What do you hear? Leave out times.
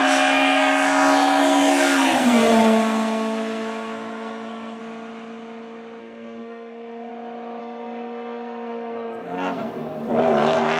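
Hill-climb race car engines at full throttle, one car after another. First a car passes close and fades as it climbs away.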